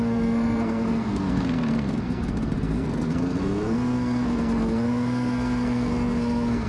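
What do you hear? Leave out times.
Snowmobile engine running at high, steady revs on a trail. The revs drop sharply and climb back several times as the throttle is let off and opened again.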